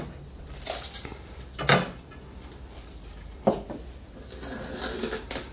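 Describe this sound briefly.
Black plastic paper spools of a photo printer's paper roll being handled.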